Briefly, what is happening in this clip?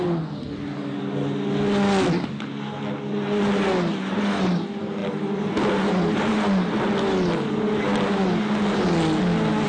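Formula Regional open-wheel race cars, Tatuus FT-60s with Toyota 2.0-litre turbocharged four-cylinder engines, racing past at full throttle. Their engine notes climb and drop again and again as they shift gears.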